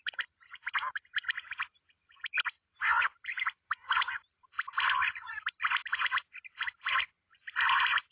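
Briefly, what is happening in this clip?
Quail calling in rapid rattling bursts, repeated over and over with short gaps.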